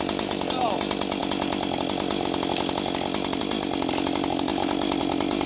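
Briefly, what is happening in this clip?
Husqvarna 550 XPG two-stroke chainsaw cutting through a tree trunk.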